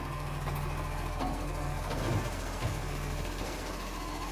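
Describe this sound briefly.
Side-loader garbage truck engine running while its hydraulic lift arm empties wheelie bins, with several loud clanks as the bins are tipped and set back down.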